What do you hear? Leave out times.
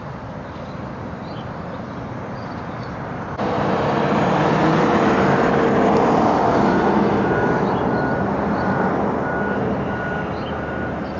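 Outdoor traffic noise.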